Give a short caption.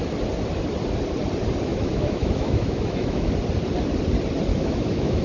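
Ocean surf breaking on the beach as a steady wash, with wind buffeting the microphone and adding a low rumble.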